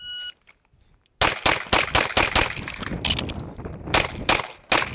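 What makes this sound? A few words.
pistol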